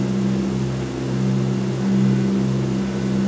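A steady low hum, a few low tones held level and wavering slightly, with no taps or other sounds on top.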